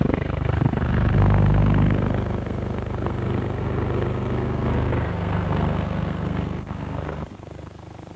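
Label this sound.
car engine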